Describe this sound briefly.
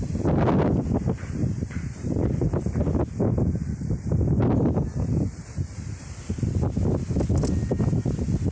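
Wind buffeting the microphone: a loud low rumble that swells and drops in uneven gusts.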